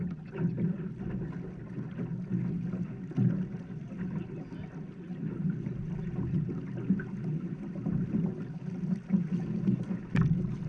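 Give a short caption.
River current rushing and splashing around a drift boat's oar blade and hull, a steady, uneven water noise with a few sharp knocks against the boat.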